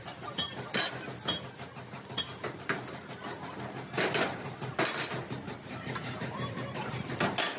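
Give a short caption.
Pieces of cut steel plate clanking and clinking against a steel truck-body floor frame as they are set down one after another.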